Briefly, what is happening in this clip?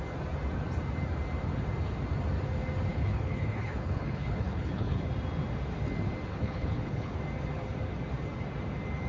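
Steady low rumble and hiss of outdoor city ambience, with a faint steady high tone running through it.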